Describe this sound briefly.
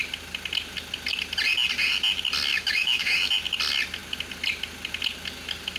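Swiftlet calls: dense, continuous high-pitched chirping and twittering.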